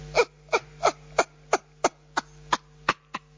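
A man laughing heartily in a run of about a dozen short "ha" bursts, about three a second, each falling in pitch, over a steady low hum.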